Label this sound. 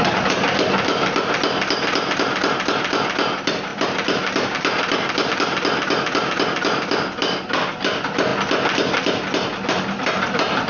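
power hammer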